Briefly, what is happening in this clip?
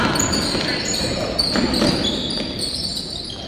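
Basketball bouncing on a hardwood gym floor amid spectators' voices, echoing in the large hall.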